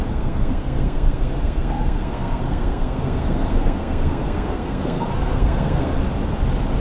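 Wind on the microphone over choppy sea and the low engine noise of a passing motor yacht.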